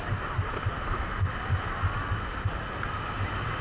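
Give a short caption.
Plastic toy shovel digging and scooping wet beach sand.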